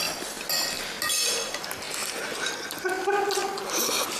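Metal spoons and forks clinking against ceramic bowls while noodles are eaten: several separate sharp clinks with a short ring.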